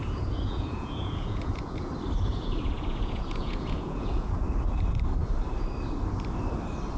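Small birds chirping in short calls, with one quick trill about two and a half seconds in, over a steady low rumble.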